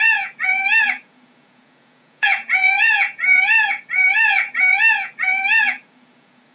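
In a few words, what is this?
peacock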